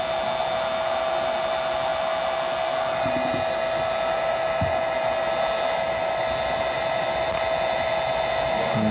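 Wagner HT3500 heat gun running steadily, shrinking a sleeve label onto a bottle: an even blowing rush with a constant high hum. A few faint knocks and one sharp click near the end.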